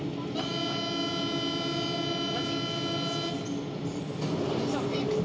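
Siemens/Matra VAL 208 metro standing at a station: a steady, buzzy warning tone, typical of the door-closing signal, starts about half a second in and lasts about three seconds over the train's steady hum. Louder mechanical noise builds near the end.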